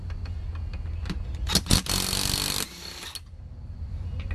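Cordless DeWalt power tool with a socket running in one burst of just under a second, about one and a half seconds in, backing out a rocker arm bolt on the Hellcat engine's cylinder head. A few sharp metal clicks come just before it.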